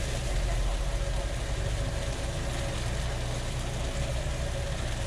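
Steady low rumble with a constant hum, typical of a street-stall cooking setup, under the even hiss of an oyster omelette sizzling on a flat steel griddle.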